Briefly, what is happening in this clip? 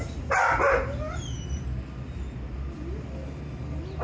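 A dog howling and whining in about five short bouts of wavering, pitch-bending calls.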